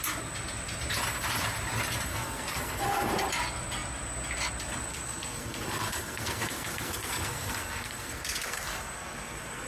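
Automatic bottle washing machine handling amber glass vials, running with a steady low hum and a thin high whine. Its grippers and carriers make scattered clicks, knocks and glassy clinks, with a quick flurry of clicks near the end.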